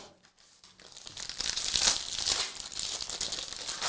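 Plastic trading-card pack wrapper crinkling as it is torn open and handled, starting about a second in and loudest around the middle.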